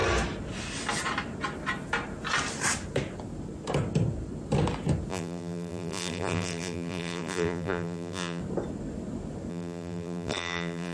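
A small Crock-Pot slow cooker set down on a countertop with a thunk, followed by light knocks and rustles as it is handled. About 10.5 seconds in, its glass lid is set down with a sharp clink that rings briefly.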